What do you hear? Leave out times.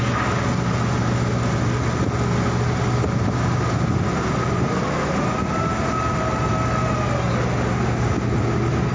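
Grab crane's engine and winches running steadily.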